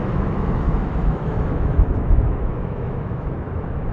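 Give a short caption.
Jet noise of a departing Boeing 767-300 freighter's two General Electric CF6 turbofans at takeoff thrust, a broad low rumble that fades steadily as the climbing aircraft draws away.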